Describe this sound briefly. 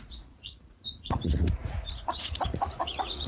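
Baby chicks peeping steadily in rapid high cheeps.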